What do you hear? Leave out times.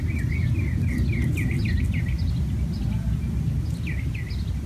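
Small wild birds chirping and trilling on and off in quick runs of short notes, over a steady low outdoor rumble.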